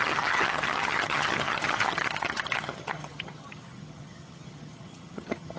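Golf gallery applauding a holed putt, the clapping dying away over about three seconds and leaving a faint low hum.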